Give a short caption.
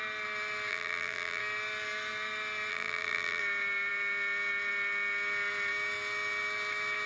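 Riding lawn mower's engine running at a steady high speed through a tall open exhaust stack as the mower drives along, its pitch wavering only slightly.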